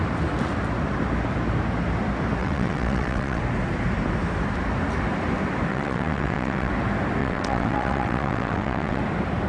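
Steady city street traffic noise, with a CAF Urbos 100 tram approaching slowly from a distance along street-running track.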